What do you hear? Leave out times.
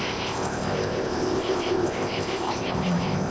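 Night insects chirping in repeated high-pitched pulsing bursts, over a steady low hum.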